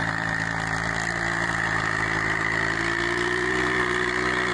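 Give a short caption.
Compact tractor engine running steadily under load while pulling a cultivator through soil.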